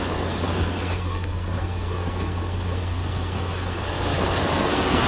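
Small waves breaking and washing up on a sandy beach, with wind rumbling on the microphone. It grows a little louder near the end.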